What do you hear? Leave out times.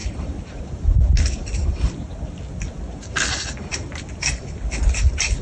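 Cat gnawing at a razor clam: faint, crisp clicks and scrapes of teeth on the thin shell, irregular throughout.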